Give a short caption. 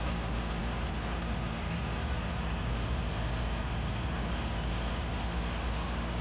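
Steady engine drone and wind and road rush heard from a moving road vehicle, with a constant low hum and no change in pace.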